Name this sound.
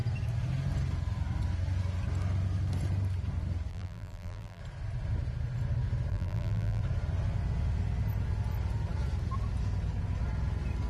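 UTV engine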